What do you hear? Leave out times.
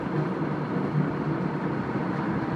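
Tugboat's diesel engine running with a steady drone.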